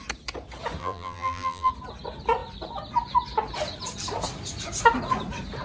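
Chickens clucking: a run of short, quickly repeated clucks, with a few more near the end.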